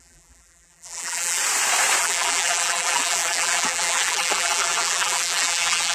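Food sizzling steadily in hot oil in a cooking pan, starting suddenly about a second in.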